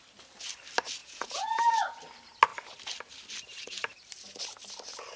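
Garlic cloves being crushed with a round hand stone on a flat grinding-stone slab: scattered sharp knocks and taps of stone on stone. About one and a half seconds in, a short animal call, rising and then falling in pitch, is the loudest sound.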